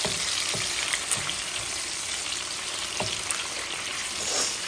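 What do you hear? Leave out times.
Meat strips and bell peppers sizzling in hot oil in a frying pan, stirred with a plastic spatula that scrapes and taps now and then against the pan.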